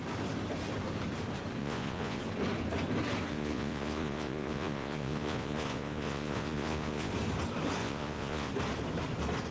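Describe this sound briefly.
Freight train of covered hoppers and tank cars rolling past, a steady rumble with the wheels clicking rhythmically over rail joints.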